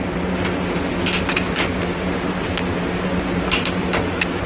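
Light metallic clicks and clinks from steel C-clamps and a T-handle tool being handled on a steel welding jig, bunched about a second in and again near the end, over a steady background hum.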